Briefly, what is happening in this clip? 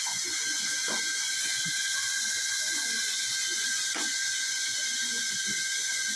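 Luchi deep-frying in hot oil in a small pan: a steady sizzle, with a few sharp clicks of the metal slotted spoons against the pan.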